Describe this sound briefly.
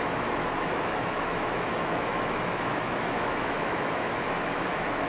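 Steady, loud machinery din of a textile dyeing plant: a continuous noisy hum with faint steady tones underneath and no distinct knocks or changes.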